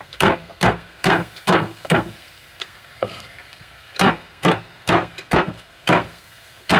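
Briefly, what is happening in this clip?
Meat cleaver chopping crispy roast pork belly on a round wooden chopping block.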